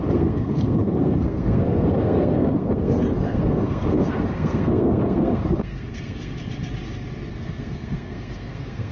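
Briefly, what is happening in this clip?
Outdoor ambience that changes with each cut.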